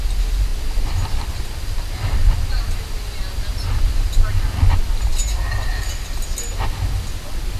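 A climber's hands and shoes scuffing and tapping on the rock, a few faint taps, over a steady low rumble on the body-mounted camera's microphone.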